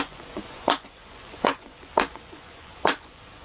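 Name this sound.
pop-it toy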